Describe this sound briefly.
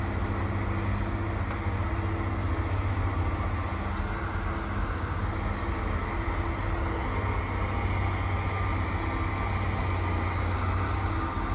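Heavy diesel engines of a snowblower and dump trucks running steadily.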